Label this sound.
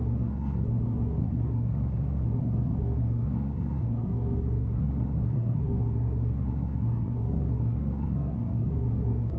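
washing machine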